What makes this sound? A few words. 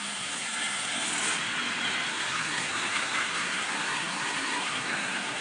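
diesel railcar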